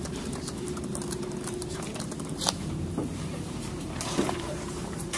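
Pencils writing and tapping on paper at desks close by, a patter of small scratches and clicks with some paper crinkling. There are two sharper clicks, one about halfway and one near the end, over a faint steady hum.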